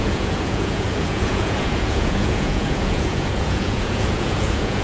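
Steady rushing of water in an aquarium tank, even and unbroken.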